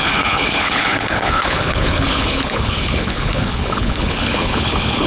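Keikyu 1000 series stainless six-car electric train running past over the level crossing. Its wheels clack over the rail joints several times in the first two seconds, over a steady running noise.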